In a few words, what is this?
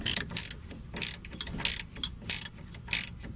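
ratchet wrench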